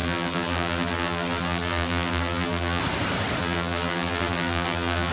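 Steady rushing noise of water flowing through a small hydro turbine.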